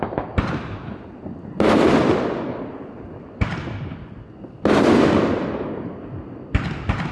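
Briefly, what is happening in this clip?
Aerial fireworks bursting.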